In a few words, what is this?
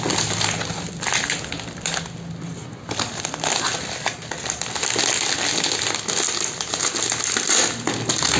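plastic bag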